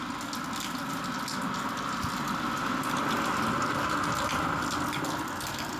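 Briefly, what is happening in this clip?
Rain falling and dripping, a steady wash with many small taps of drops.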